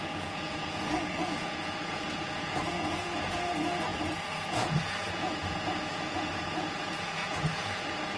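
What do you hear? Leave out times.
Prusa MK4 3D printer fitted with a pellet extruder, running a print: its stepper motors whine in several steady tones.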